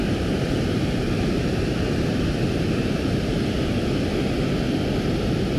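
Steady rushing roar of water pouring over a dam spillway, loud and unbroken, heaviest in the low rumble.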